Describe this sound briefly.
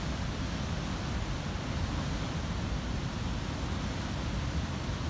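Steady rushing of Murchison Falls.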